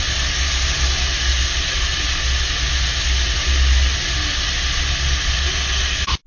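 Pork pieces sizzling as they brown in a hot pan: a steady frying hiss over a low rumble, cut off for an instant about six seconds in.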